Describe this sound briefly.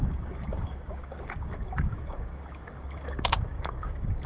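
Muffled water sloshing and gurgling, as heard by a camera in the sea, with low rumbling and a few sharp clicks.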